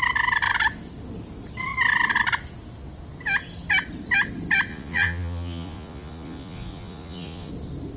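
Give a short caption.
Wild turkey gobblers gobbling again and again, each gobble a short rattling call, with runs of quick, evenly spaced yelping notes between them, the longest about a dozen notes.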